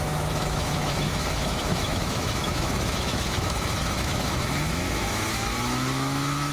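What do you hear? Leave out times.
Kitfox light aircraft's engine and propeller running, heard from inside the cockpit as the plane rolls over the ground.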